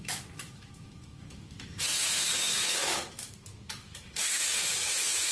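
Cordless electric ratchet running intake manifold nuts down in two spins, one of about a second and one of about a second and a half, after a light click.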